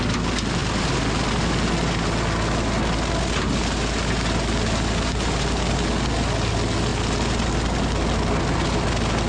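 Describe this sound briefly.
RK37 tractor running steadily under load with a bush hog rotary cutter shredding brush: a dense, even machine noise over a low engine hum, with scattered short cracks of wood and debris.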